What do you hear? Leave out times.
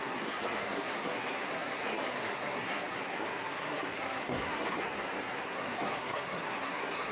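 River water rushing steadily over a shallow riffle, an even wash of flowing-water noise.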